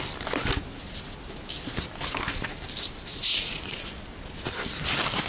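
Thin Bible pages being leafed through by hand: faint paper rustles and several short, sharp flicks as the pages turn.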